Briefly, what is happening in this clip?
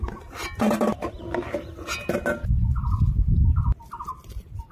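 A metal spoon clinks against a steel pan as boiled eggs are lifted out of the water and knock into a steel bowl. There are a few sharp knocks.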